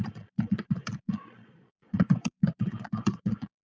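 Typing on a computer keyboard: quick runs of keystrokes with a short pause about halfway through.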